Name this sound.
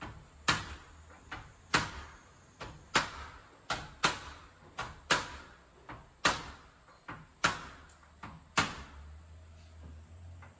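hammer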